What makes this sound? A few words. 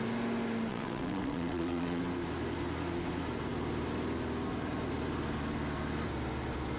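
car engine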